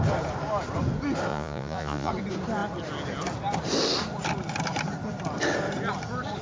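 Indistinct voices of players and spectators around the field, loudest just after the start. A short burst of hiss comes about three and a half seconds in, followed by a few sharp clicks.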